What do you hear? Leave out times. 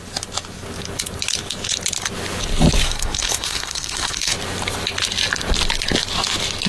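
Plastic packaging and a small paper wipe packet being handled, crinkling in irregular sharp crackles.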